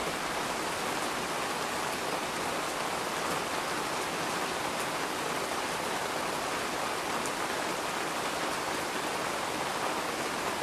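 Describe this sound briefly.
Steady rain falling, an even hiss with no change in strength.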